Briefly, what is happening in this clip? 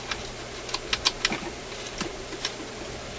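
Small irregular clicks and taps of a tool and fingers on the metal spindle parts of a BSR record changer while it is wiped down with alcohol.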